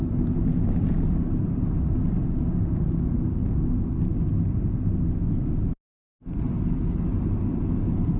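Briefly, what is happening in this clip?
Steady low rumble of a car driving, road and engine noise heard from inside the car, with a few faint clicks.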